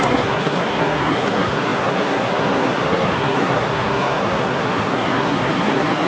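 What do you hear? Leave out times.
Rushing river water running over rapids: a steady, unbroken wash of water noise.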